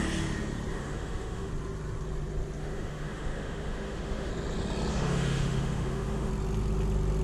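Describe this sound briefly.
Wind buffeting an action camera's microphone while riding a mountain bike, with the steady hum of knobby tyres rolling on asphalt.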